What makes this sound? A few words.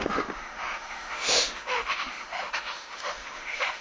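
dog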